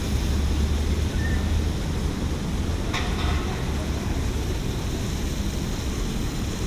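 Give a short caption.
Steady low rumble of engine and road noise inside a moving car.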